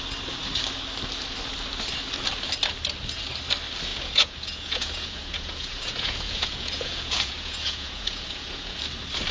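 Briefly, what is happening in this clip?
Fire-service four-wheel-drive vehicle driving slowly over a rough dirt trail: the cab rattles and knocks over the bumps, many short clicks.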